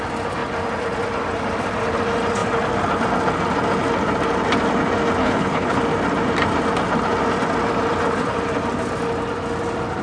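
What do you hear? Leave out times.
American Pacemaker engine lathe running under power, its headstock gearing making a steady hum with a constant whine.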